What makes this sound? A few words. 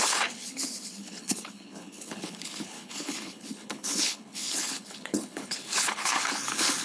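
paper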